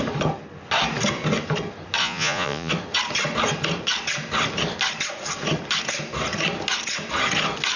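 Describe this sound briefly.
Hand jointer plane taking repeated strokes along the edge of a wooden board, the iron shaving off long curls on each pass as the edge is flattened. The strokes come one after another, each a short scrape.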